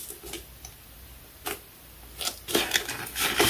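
Paper banknotes rustling and crinkling as they are handled and pulled from a plastic binder pouch. A few light rustles come first, then a busier, louder stretch of rustling in the last second and a half.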